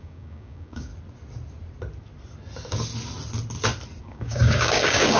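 Plastic shrink-wrap being cut and torn off a gimbal's retail box. A few faint taps at first, then crinkling begins about three seconds in and turns into loud tearing and crinkling near the end.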